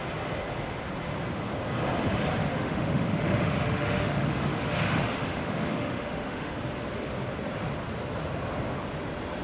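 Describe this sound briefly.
Airliner jet engines at a distance.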